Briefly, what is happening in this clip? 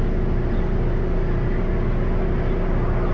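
A steady low mechanical hum, as of a running motor.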